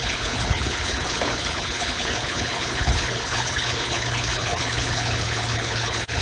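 Steady low-level hiss of background noise, with a low hum in the middle stretch and a couple of light knocks; it briefly cuts out about six seconds in.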